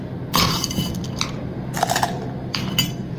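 A metal spoon clicking and scraping against a drinking glass and the Oreo wrapper lining it as crushed Oreo crumbs are spooned in: a handful of light, scattered clicks, the sharpest a little under half a second in.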